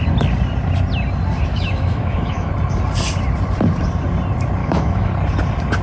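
Outdoor ambience at cricket practice nets with a steady low rumble and a few faint bird chirps, then two sharp knocks about a second apart in the second half.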